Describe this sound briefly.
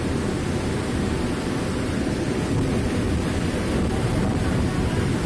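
Cyclone Fani's storm-force wind and rain, a loud, steady rush with wind buffeting the microphone.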